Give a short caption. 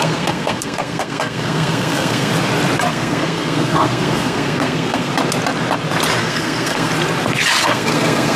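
Hot oil sizzling and bubbling steadily in a large deep fryer as handmade fish cakes fry.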